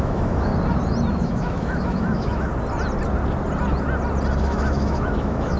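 Waterfowl calling: a run of short rising-and-falling notes, about three a second, over a steady low rumble, with scattered thin, high chips from small birds.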